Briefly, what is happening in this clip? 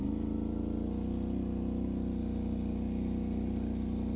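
Can-Am Renegade ATV's V-twin engine running steadily at low speed.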